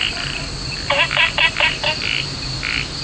Taomi Ln., Puli Township - Night hamlet
Frogs chirping, Night hamlet, Insects called
Puli Township, 桃米巷9-3號, 10 August